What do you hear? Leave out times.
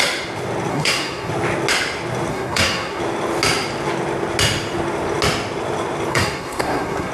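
Butcher's cleaver chopping down through a goat's backbone to split the rib cage in two.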